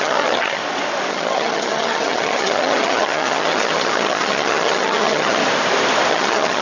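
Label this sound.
stream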